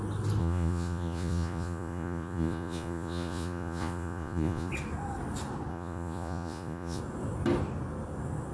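Small kitchen knife paring the skin off a piece of fresh ginger held in the hand: faint scraping with a few soft clicks, the sharpest about three-quarters of the way through.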